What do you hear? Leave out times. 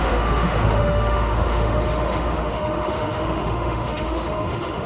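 Tractor engine running steadily under load as it pulls a heavy 11-tine cultivator through ploughed soil.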